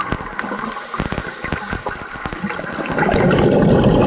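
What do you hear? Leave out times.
Scuba diver breathing through a regulator underwater.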